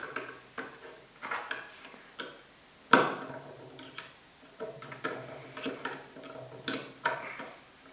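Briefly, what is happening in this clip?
Small metal clicks and clinks as the U-bolt, its nuts and the pull chain of a Concept2 RowErg handle are fitted back together by hand, growing busier later on.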